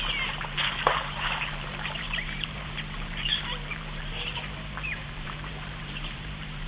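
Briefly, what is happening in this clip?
Wild birds calling around a waterhole.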